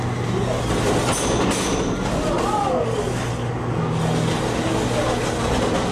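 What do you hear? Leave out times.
Beetleweight combat robots fighting: a steady motor drone from the robots runs under the whole stretch, with several sharp metal impacts as one robot is struck and pieces are knocked off it.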